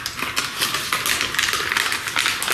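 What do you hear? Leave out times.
Plastic packaging bag crinkling and rustling in the hands as small wired push-buttons are put back into it, a run of quick irregular crackles and clicks.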